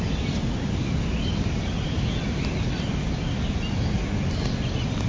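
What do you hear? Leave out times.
Outdoor ambience: a steady low rumble of background noise.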